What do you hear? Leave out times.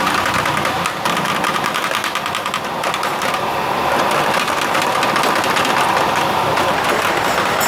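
Utensils clicking and tapping against an aluminium tray as a slab of boiled pork belly is stabbed and worked with a fork and chopstick.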